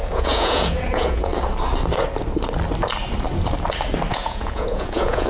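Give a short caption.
Close-up eating sounds: wet chewing and biting of soft hot-pot foods such as fried tofu skin and sausage, with many small clicks and a few louder slurps as long strands are drawn into the mouth.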